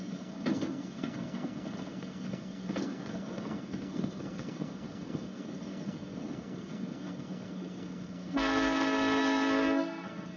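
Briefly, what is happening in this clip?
A one-third-scale park train running, with a steady low hum from the moving train and a couple of light knocks.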